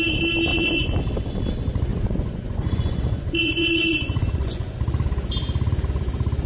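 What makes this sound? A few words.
motorcycle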